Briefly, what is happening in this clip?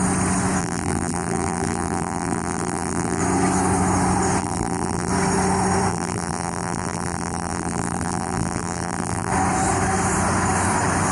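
Insects singing in steady outdoor ambience.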